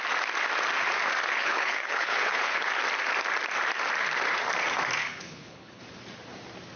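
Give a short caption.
Audience applauding.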